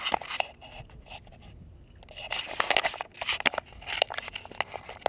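Handling noise on a tricopter's onboard camera: irregular scrapes, rubs and sharp clicks as the frame is gripped and moved against the concrete, with clusters of clicks about half a second in, around three seconds in and near the end.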